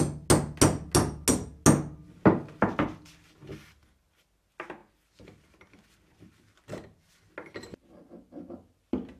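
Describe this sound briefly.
Hand work on the rusty iron roller shaft and gear of an antique grape crusher.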